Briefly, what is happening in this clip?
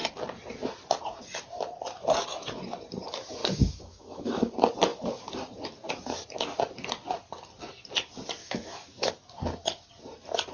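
A person chewing and crunching crisp food close to the microphone: a dense, continuous run of crackling bites and chews.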